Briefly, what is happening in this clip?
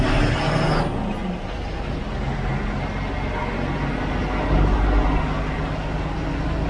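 Ashok Leyland tourist bus's diesel engine running under way, heard from the driver's cab with road noise.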